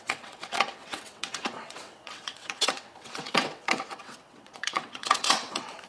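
Irregular clicks and clatters of hard plastic as a plastic engine-bay shroud and its clipped-on wiring connectors are worked loose and lifted out by hand. The clicks are thickest about two and a half seconds in and again near the end.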